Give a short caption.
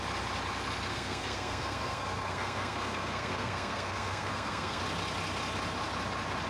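Steady drone of heavy machinery at a concrete batching plant, with a low hum and a thin steady whine running through it.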